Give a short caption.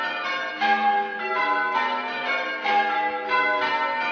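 A ring of six church bells (tenor 8-3-22 cwt, tuned to G) being rung in changes: an unbroken, even stream of bell strikes, each ringing on into the next.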